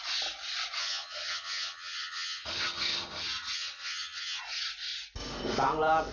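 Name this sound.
hand saw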